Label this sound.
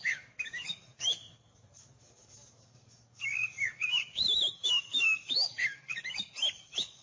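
magpie-robin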